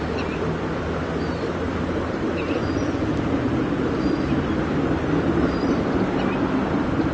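LMS Stanier Class 5 'Black Five' steam locomotive 45407 working a passenger train, heard from afar: a steady low rumble that grows slowly louder as it comes nearer. Faint bird chirps sound now and then.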